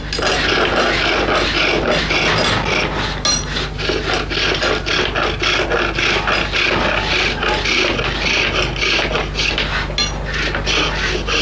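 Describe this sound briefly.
Bow lathe turning a small wooden spindle.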